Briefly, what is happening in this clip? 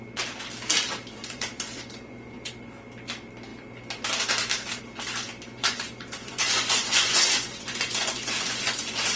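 Clear plastic film being handled, crinkling and crackling in dense, irregular bursts over a steady low hum.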